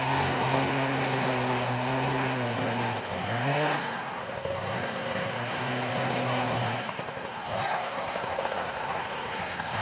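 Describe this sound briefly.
Two-stroke chainsaw running at high revs while cutting into logs. Its engine note drops away several times and climbs back up as the throttle is eased and opened again.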